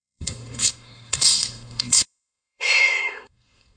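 A quick run of sharp clicks and knocks over a low hum, then about a second later a single short cat meow that dips in pitch at its end.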